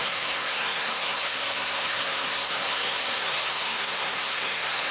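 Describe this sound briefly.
Twin Garrett TPE331 turboprop engines of a Dornier 228 running on the ground with propellers turning: a steady, loud, hissing whine.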